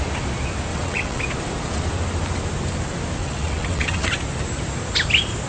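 Bulbuls calling in short chirps: a few scattered notes, then a quicker cluster near the end with the loudest note.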